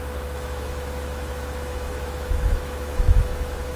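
Steady low road and engine hum inside a moving car's cabin, with a faint steady whine over it. Two short low thumps come a little past the middle, under a second apart.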